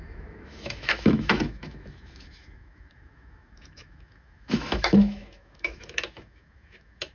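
A hand-held hot-staple plastic welder being handled against a plastic motorcycle fairing: two short clusters of clicks and knocks, about half a second in and about four and a half seconds in, then a few single clicks, with a faint steady high whine underneath.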